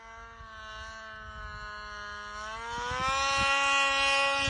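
Snowmobile engine running at high revs as the sled approaches, a steady whine that grows louder and rises slightly in pitch in the second half.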